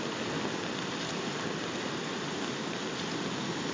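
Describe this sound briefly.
Muddy floodwater of a river in spate rushing steadily over rocks, the river still rising.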